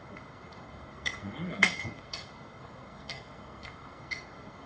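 Metal spoons and forks clinking and scraping on ceramic dinner plates during a meal: several sharp separate clinks, the loudest about two seconds in.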